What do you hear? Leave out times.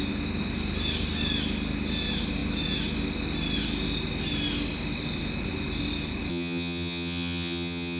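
Steady outdoor insect chorus of crickets and other insects trilling without a break.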